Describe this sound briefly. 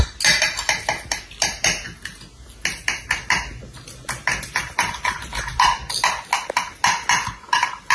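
Knife and fork cutting through a browned, crisp pasta frittata on a ceramic plate.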